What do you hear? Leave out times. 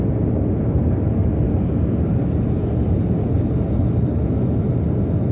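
Steady road noise inside a car cruising at highway speed: tyre and engine noise, heaviest in the low end.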